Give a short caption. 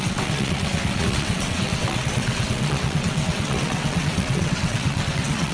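Small motorboat engine running steadily with a rapid chugging beat, heard from on board, with a hiss of wind and water over it.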